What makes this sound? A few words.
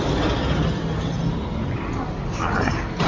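traffic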